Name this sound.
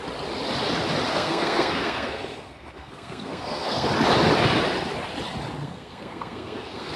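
ocean waves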